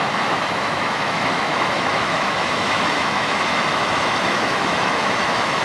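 Steady running noise of a passing inland motor cargo barge's diesel engine.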